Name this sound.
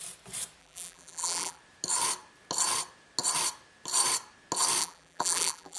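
wire brush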